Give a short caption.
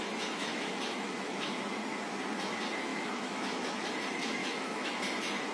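Steady running noise of a train, with a faint high whine and scattered light clicks.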